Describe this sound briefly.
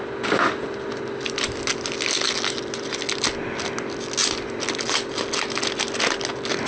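Clear plastic wrapping being torn and crumpled by hand as a sealed trading-card box is opened: faint, scattered rustles and crackles.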